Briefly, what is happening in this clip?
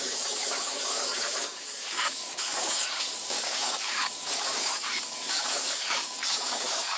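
CNC plasma torch recutting holes in quarter-inch mild steel on a 60 amp unshielded consumable.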